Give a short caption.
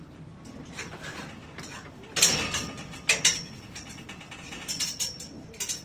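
Irregular sharp clicks and knocks of metal on metal, some ringing briefly, from hands and tools working on a steel-pipe greenhouse frame from aluminium ladders.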